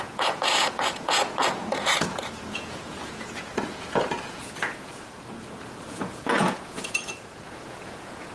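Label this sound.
hand tool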